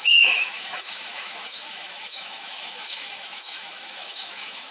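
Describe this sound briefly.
Drongo calling.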